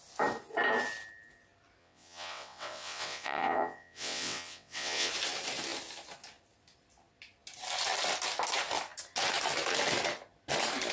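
Ceramic mugs and dishes clinking as they are handled, with one sharp chink that rings briefly about three seconds in, then crumpled paper wrapping rustling in several long bouts as a black ceramic dish is unwrapped.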